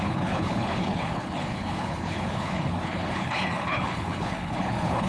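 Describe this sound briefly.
Steam crane running steadily with a hiss of steam.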